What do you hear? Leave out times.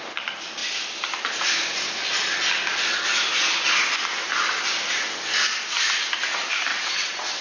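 Mechanical keyboard keys clacking rapidly and continuously, a dense run of short plastic clicks.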